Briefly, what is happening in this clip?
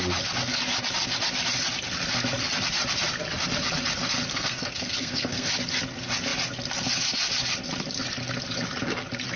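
Stiff plastic scrub brush scrubbing the shells of live Dungeness crabs under a running tap in a stainless steel sink: rapid back-and-forth rasping strokes, in louder spells, over the steady splash of the tap water.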